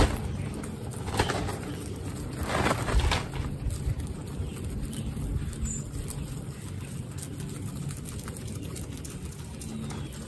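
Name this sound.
guinea pig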